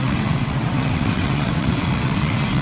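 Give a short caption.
Steady outdoor background noise: a continuous low hum and rumble with a fainter hiss above it, unchanging throughout.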